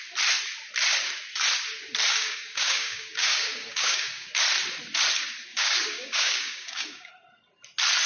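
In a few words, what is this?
hand clapping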